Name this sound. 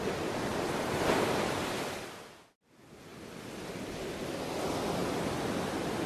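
ocean waves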